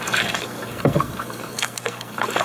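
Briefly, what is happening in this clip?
Old Town Saranac 146 canoe being paddled: small splashes and drips of water from the paddle and water lapping at the hull.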